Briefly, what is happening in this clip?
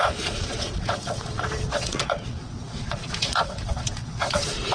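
Irregular light clicks and clacks of hand work on a diesel engine: a new position sensor and its fastener being fitted by hand on a Cummins 6.7 ISB, over a low steady hum.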